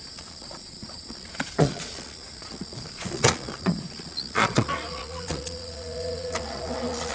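Crickets chirping steadily in the night, with a few scattered knocks and rustles between about one and a half and four and a half seconds in. After that a steady low hum sets in and the sound grows slowly louder toward the end.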